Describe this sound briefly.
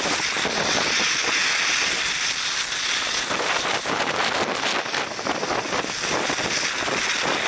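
Brook trout fillet coated in Shake 'n Bake frying in butter in a cast-iron skillet: a steady sizzling hiss full of fine crackles.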